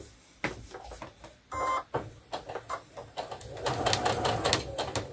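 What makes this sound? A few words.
sewing machine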